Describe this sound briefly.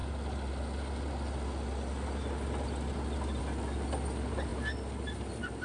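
Heavy diesel earthmoving machinery running steadily under load, with a deep low engine drone.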